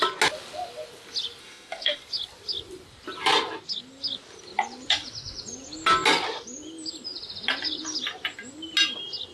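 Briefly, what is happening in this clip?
Birds chirping and calling outdoors in many short calls.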